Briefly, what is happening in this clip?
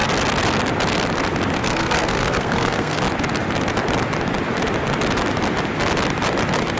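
Strong storm wind buffeting the microphone, with heavy wind-driven rain.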